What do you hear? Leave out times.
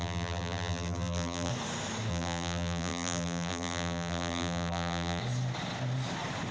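A vehicle engine running close by.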